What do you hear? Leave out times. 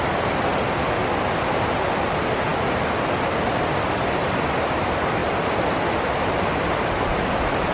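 River rapids: water rushing over rocks and small cascades in a steady, unbroken white-water rush.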